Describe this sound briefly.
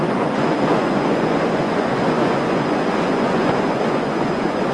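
Steady rushing hiss of airflow and engine inside a single-engine light airplane's cabin in flight. It cuts in and out abruptly.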